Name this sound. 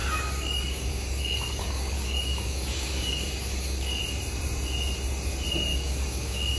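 chirping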